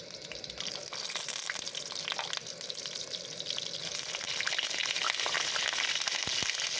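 Whole pointed gourds (potol) sizzling and crackling in hot mustard oil in a kadai as they are dropped in one by one. The frying grows louder about halfway through.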